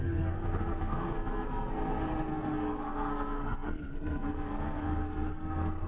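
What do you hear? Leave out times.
Emergency vehicle siren on a call.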